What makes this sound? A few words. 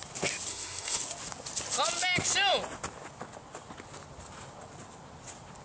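whinny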